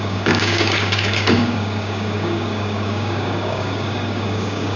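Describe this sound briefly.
Slide projector running with a steady fan hum.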